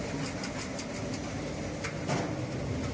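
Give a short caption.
Brush-and-screw potato washing and peeling machine running, a steady machine hum with irregular knocks and clatter of potatoes tumbling in its steel housing.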